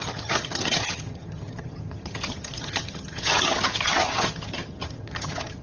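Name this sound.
card pack wrapper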